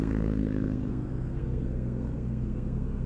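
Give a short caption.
Motorcycle engine running steadily while riding.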